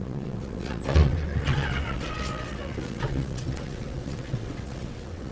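Frankfurt S-Wagen light-rail tram standing at a stop with a steady low rumble. A sharp thump comes about a second in, and just after it a faint whine falls in pitch.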